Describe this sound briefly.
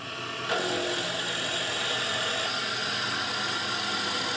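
Central Machinery 8x12 mini wood lathe running while a round carbide turning tool cuts a spinning wood spindle: a continuous scraping, rasping cut over the lathe's steady hum. The cut drops off briefly several times as the tool eases off the wood.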